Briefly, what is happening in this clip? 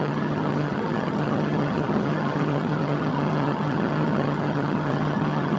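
Running noise of a 700 Series Rail Star Shinkansen, heard from inside the passenger car.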